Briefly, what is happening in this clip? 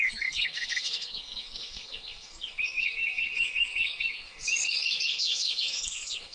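Dense chorus of many birds calling and singing at once: short chirps, quick rising notes and fast trills, overlapping without a break.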